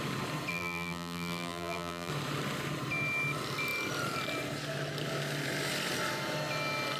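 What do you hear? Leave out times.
CAT 259D compact track loader's diesel engine running steadily as the machine drives back and forth on gravel, with its reverse alarm sounding in repeated runs of short, high beeps each time it backs up.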